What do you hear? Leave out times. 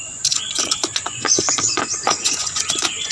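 Irregular clicks and crackles from a plastic bottle of gear oil being handled and squeezed while it pours into an excavator's final drive. Birds chirp in the background over a steady high insect drone.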